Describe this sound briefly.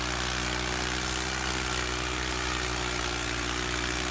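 Ford farm tractor's diesel engine running steadily at an even pitch while hauling an overloaded trailer of green fodder, heavy enough to lift the tractor's front wheels.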